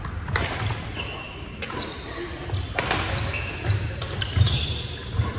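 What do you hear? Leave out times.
Badminton rally on a hardwood gym floor: several sharp racket strikes on the shuttlecock, rubber-soled shoes squeaking against the court, and thudding footsteps, with the echo of a large hall.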